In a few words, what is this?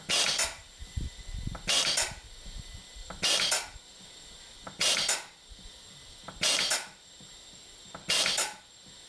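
gas booster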